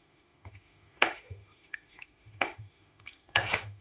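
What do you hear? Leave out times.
Spatula working in sugar syrup in a frying pan, spooning the syrup over the fried balushahi: a handful of short, soft wet scrapes, splashes and drips.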